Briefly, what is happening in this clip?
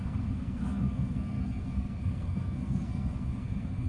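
Tram running, heard from inside the passenger cabin: a steady low rumble, with two high whines that slowly fall in pitch.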